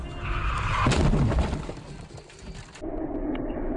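Car collision heard from inside the dash-cam car: one loud crash of impact about a second in, followed by a lower, steadier noise.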